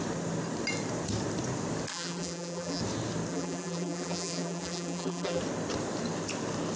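Fingers mixing and scooping rice with chicken chilli on a plate, with a few scattered sharp clicks and taps of the fingers against the plate, the loudest about one and a half seconds in.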